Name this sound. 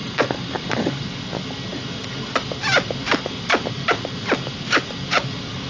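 mouth clicks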